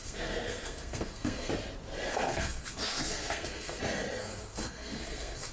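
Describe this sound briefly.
A man breathing hard from exertion during kettlebell swings, with a few sharp breaths out.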